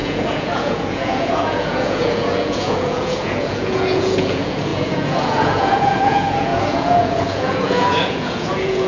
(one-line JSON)
{"title": "Bratislava hl.st., Námestie Franza Liszta, Bratislava-Staré Mesto, Slovakia - Hráč na fujaru na Hlavné stanici a hlášení spojů", "date": "2020-02-01 13:18:00", "description": "Na cestě z Budapešti při přestup v Bratislavě.", "latitude": "48.16", "longitude": "17.11", "altitude": "176", "timezone": "Europe/Bratislava"}